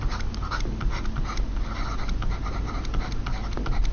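Stylus writing on a tablet: faint, short scratches and taps as a word is handwritten stroke by stroke.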